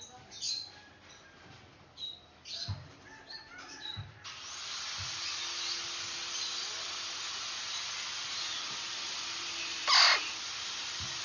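Female Eclectus parrot giving one loud, harsh, crow-like squawk about nine and a half seconds in, with short chirps and a few soft knocks before it. From about four and a half seconds in, a machine starts up under it: a whine rises and then holds steady over a constant hiss.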